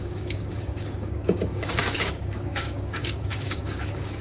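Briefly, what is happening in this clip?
Brussels sprouts being peeled with a small knife, their outer leaves snapped and cut off: scattered sharp, crisp clicks and snaps over a low steady hum.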